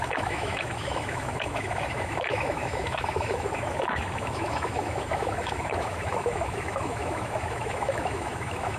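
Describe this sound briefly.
Fishing rod and reel being worked while a casting lure is retrieved: a faint steady winding and rustling noise with a handful of sharp clicks and knocks.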